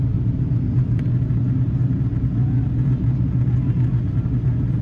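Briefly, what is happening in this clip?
Steady low drone of an Airbus A330's engines and airflow, heard inside the passenger cabin in flight. It runs loud and unchanging throughout.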